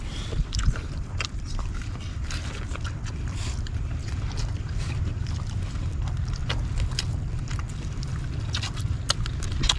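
Steady low rumble with scattered light clicks and taps as people eat with their hands from plates and bowls.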